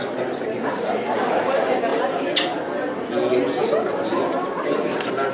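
Indistinct chatter of several people talking at once, a steady babble of overlapping voices.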